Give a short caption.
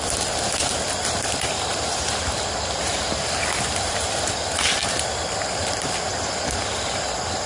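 Steady chorus of insects trilling at a constant high pitch.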